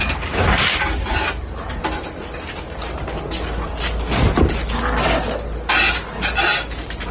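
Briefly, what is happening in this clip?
Handling noises of pastries on a metal baking tray: irregular rustles and light knocks.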